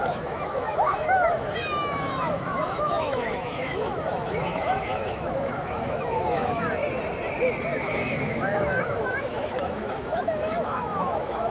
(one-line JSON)
{"title": "Oyonnax, France - Lac Genin (Oyonnax - Ain)", "date": "2022-08-28 14:00:00", "description": "Lac Genin (Oyonnax - Ain)\nDernier week-end avant la rentrée scolaire\nLe soleil joue avec les nuages, la température de l'eau est propice aux baignades\nla situation topographique du lac (dans une cuvette) induit une lecture très claire du paysage sonore.\nZOOM F3 + Neuman KM184", "latitude": "46.22", "longitude": "5.70", "altitude": "847", "timezone": "Europe/Paris"}